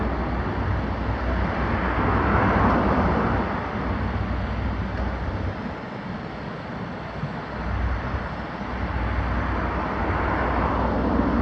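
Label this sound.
background noise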